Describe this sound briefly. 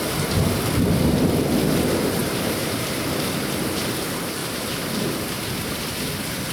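Steady rain falling.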